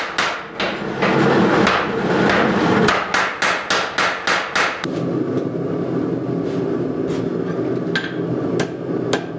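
Mechanical power hammer striking hot steel in quick, even blows, about three to four a second, as a forged blade's tang is drawn out. The blows stop about four and a half seconds in, leaving a steady low hum. Near the end a hand hammer strikes the hot steel on an anvil a few times, about once every half second.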